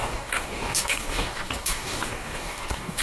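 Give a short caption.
Close-up mouth sounds of people eating rice and fish soup by hand: wet chewing and lip-smacking with many small clicks.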